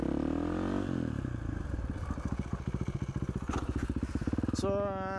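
KTM 500 EXC single-cylinder four-stroke engine with an FMF exhaust run without its dB killer, rising in pitch as the bike accelerates for about a second, dropping at a gear change, then pulling on steadily.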